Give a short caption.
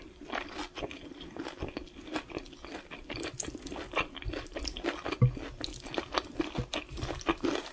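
Close-miked eating sounds: a person chewing and crunching, with a dense run of short clicks and crackles from the mouth, while eating Korean black-bean instant noodles and fried chicken.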